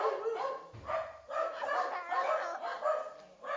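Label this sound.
dog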